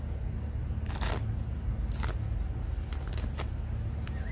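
Feathers being pulled by hand from a wood pigeon's breast: several short tearing rasps about a second apart.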